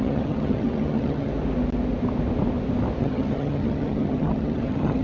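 Steady machinery hum of the Spirit of Tasmania ferry under way, heard on its open deck, with wind rumbling on the microphone. A couple of faint knocks come near the end.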